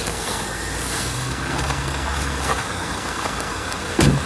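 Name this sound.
car door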